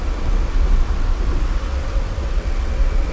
quiet doors, and cricket, getting more distant and silent with nearby autumn